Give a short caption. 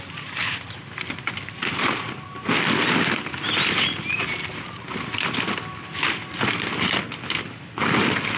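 Leafy branches rustling and a plastic sack crinkling as fruit clusters are stripped off by hand and dropped into the sack, in irregular bursts.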